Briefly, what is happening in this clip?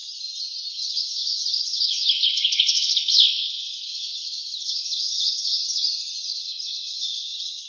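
A dense chorus of high-pitched animal chirps: many short, quick notes overlapping continuously, most falling slightly in pitch, with nothing low underneath.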